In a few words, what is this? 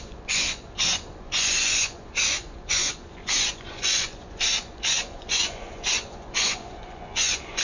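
spray can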